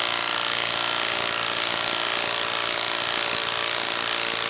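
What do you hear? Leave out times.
Milwaukee M18 Fuel Stubby 1/2-inch cordless impact wrench hammering without a break as it backs a long lag screw out of a wooden round.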